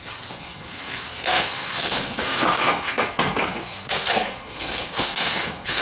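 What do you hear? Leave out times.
Packing material being cut and pulled off a new boxed road bike by hand: irregular rustling and scraping of wrapping, with a few sharp clicks or snaps.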